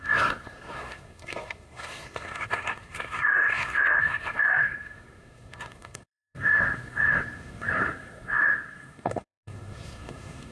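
Crows cawing: short harsh caws in runs of three or four, with a few faint clicks between.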